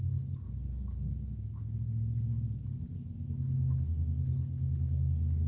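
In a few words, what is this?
rumble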